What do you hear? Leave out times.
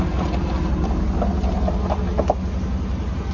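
Dodge Charger Scat Pack's 6.4-litre 392 HEMI V8 idling with a steady low rumble.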